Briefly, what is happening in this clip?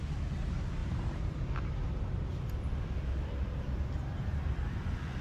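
Steady low rumble of street traffic.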